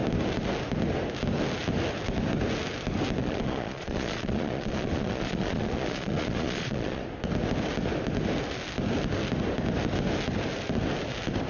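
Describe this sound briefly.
Aerial fireworks display going off in a dense, unbroken barrage: rapid, overlapping bangs of bursting shells with only momentary breaks.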